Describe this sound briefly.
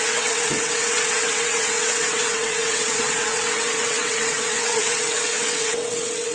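Numatic Henry tub vacuum cleaner running steadily: a constant motor whine over the rush of air through the hose.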